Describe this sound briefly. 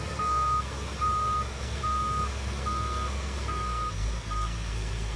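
Doosan DX140W wheeled excavator's diesel engine running steadily while it works.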